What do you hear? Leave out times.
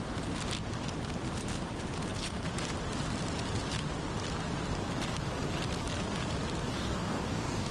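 Steady rushing of a cascading mountain stream.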